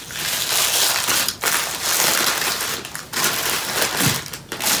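A Burger King burger's paper wrapper being unfolded and crinkled by hand, in uneven rustling bursts.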